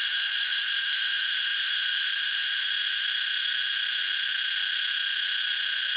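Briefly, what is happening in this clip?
Cicada singing about 20 cm away: a loud, steady, high buzzing drone.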